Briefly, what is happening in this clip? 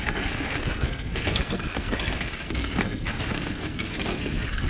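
Wind buffeting the microphone of a camera on a moving mountain bike, a steady rumble, with the crackle of tyres rolling over a dirt trail strewn with dry leaves and brief rattles over bumps.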